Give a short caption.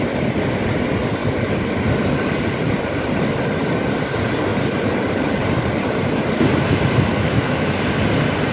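Sea waves washing against the shore in a steady, continuous rush.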